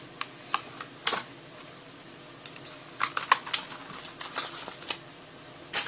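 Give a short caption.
Plastic blister and cardboard backing card crackling and clicking in irregular bursts as a carded Matchbox toy is pried out of its packaging by hand.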